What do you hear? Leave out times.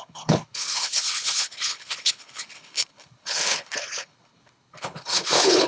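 Cardboard and metal handling noise as a white cardboard outer box is slid off a Panini Flawless aluminium card briefcase: scraping and rustling with several sharp knocks.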